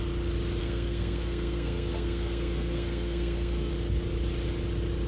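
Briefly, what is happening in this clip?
A small motor running with a steady hum: one even tone over a low drone, which starts and cuts off abruptly.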